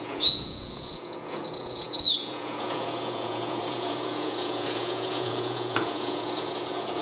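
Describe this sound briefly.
Drill press motor running steadily while its bit bores through a thick wooden board.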